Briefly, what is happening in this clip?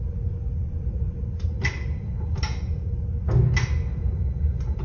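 About a dozen sharp, irregular clicks and light knocks over a steady low hum.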